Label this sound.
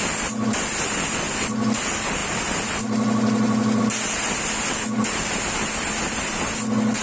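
air blow gun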